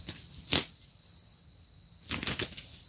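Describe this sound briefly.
Red junglefowl roosters fighting, their wings beating in about five sudden flurries.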